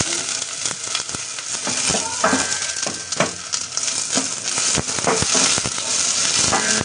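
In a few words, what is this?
frying onion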